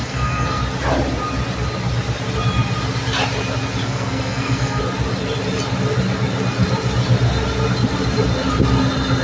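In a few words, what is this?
boat engine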